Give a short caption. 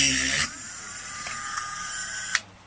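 Dremel rotary tool on low speed with a 1/8-inch drill bit, drilling out an old rivet in a Bakelite plate.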